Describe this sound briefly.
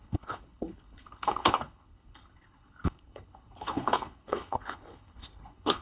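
Eating and handling sounds at a table of chicken wings: scattered sharp clicks and taps from plastic sauce cups and containers.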